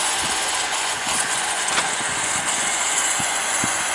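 Small waves washing against a rocky, pebbly shoreline: a steady hiss with faint scattered clicks.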